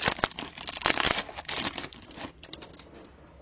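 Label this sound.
foil wrapper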